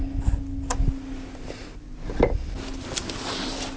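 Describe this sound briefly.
Irregular wooden knocks, clunks and scrapes as a piece of timber for sistering a frame is handled and fitted into the boat's bilge.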